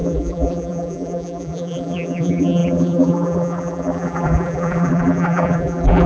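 Crickets chirping in a steady pulse over a low background rumble, with a few short high chirps about one and a half seconds in. About five and a half seconds in, the blast of a distant large explosion arrives: a sudden deep boom, the loudest sound.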